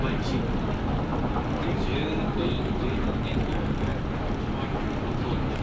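Steady running noise of an Osaka Metro New Tram, a rubber-tyred automated guideway train, heard from inside the car as it travels along its concrete guideway: a dense, even rumble from the tyres and drive.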